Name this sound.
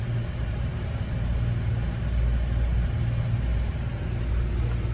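rumble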